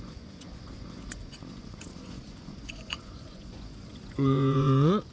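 A man tasting food: a few faint clicks over steady background noise, then about four seconds in a loud closed-mouth "mmm" of approval, held on one low note and rising at the end.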